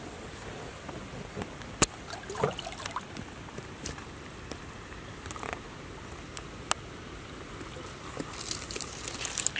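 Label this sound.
leaves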